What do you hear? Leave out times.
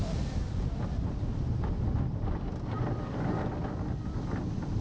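Heavy wind buffeting the microphone and the rumble of an Intamin launched roller coaster train running fast along its steel track, a steady loud rush.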